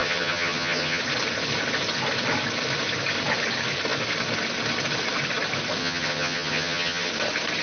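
Food frying in a pan: a steady sizzling hiss, with a few sharp pops near the end.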